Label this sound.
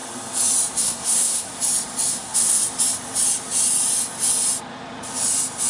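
airbrush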